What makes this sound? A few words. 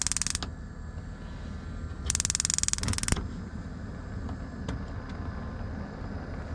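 stove igniter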